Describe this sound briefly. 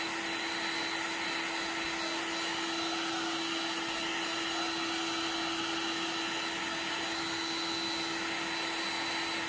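Electric hot air gun running steadily, blowing on a PVC pipe to heat it: an even rush of blown air with a constant hum and a faint high whine.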